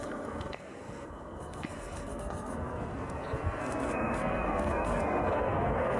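Boeing 747 jet engines after touchdown, a roar that grows steadily louder, with a thin whine that climbs in pitch toward the end.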